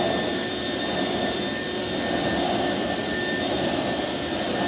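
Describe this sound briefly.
Hoover Encore Quick Broom stick vacuum running on high speed.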